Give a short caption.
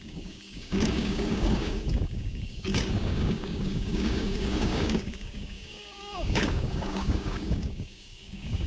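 Dirt jump bike riding a jump line, heard from a microphone on the bike: tyres rumbling over hard-packed dirt with wind buffeting.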